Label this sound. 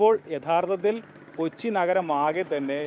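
speech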